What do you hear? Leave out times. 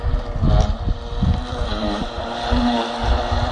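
Electric RC speedboat powered by a 2S LiPo pack, running at speed across the water. Its motor whine rises and falls in pitch as it passes near and turns away.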